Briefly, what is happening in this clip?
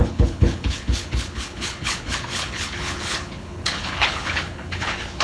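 Hand rubbing a balled-up wad firmly over the back of a sheet of brown paper, burnishing a monotype print onto fabric beneath. It starts with quick, even back-and-forth strokes and settles into softer, continuous rubbing.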